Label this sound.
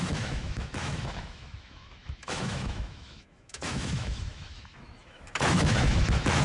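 artillery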